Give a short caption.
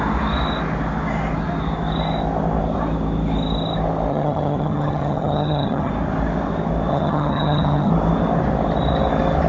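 Bell 412EP helicopter passing at a distance, heard as a steady low drone of rotor and engine.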